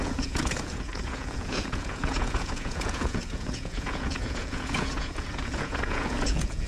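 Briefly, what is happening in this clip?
Mountain bike riding fast down a dirt singletrack, heard from a rider-mounted camera: a steady rush of tyres on dirt and wind, broken by frequent knocks and rattles as the bike hits bumps and roots.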